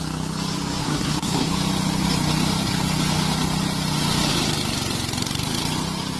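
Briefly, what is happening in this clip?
Small petrol engine of a home-built remote-controlled lawn mower running steadily under load as the mower drives through grass.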